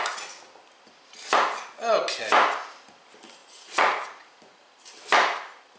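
Chef's knife slicing through delicata squash and knocking on a wooden cutting board, five strokes about a second or so apart.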